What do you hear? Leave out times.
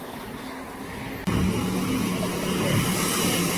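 City street traffic: cars passing on a busy road.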